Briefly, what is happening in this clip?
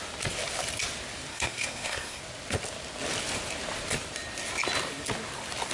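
A short metal blade striking and scraping into damp clay soil, loosening clods.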